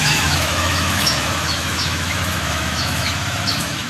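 Steady outdoor background noise with a low hum, over which short high chirps sound every half second or so.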